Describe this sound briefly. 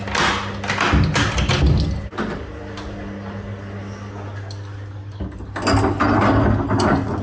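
Several bursts of household knocks and clatter, with a low steady hum underneath.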